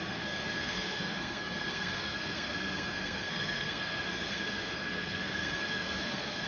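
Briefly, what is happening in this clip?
Mitsubishi F-2 fighters' F110 turbofan engines idling on the ground: a steady jet roar with a constant high whine that neither rises nor falls.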